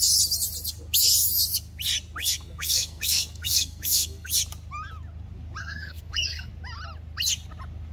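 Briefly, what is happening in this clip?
Newborn macaque crying.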